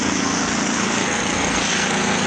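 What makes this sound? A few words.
diesel engine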